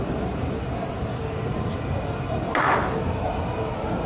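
Shot glasses set down hard on the bar once, about three quarters of the way in: a single sharp glassy clack with a brief ring.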